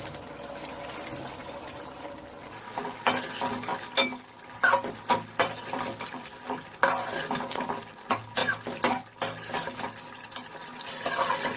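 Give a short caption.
Metal ladle stirring chicken curry in an aluminium pot, clinking and scraping against the pot, over a steady hiss of the simmering curry.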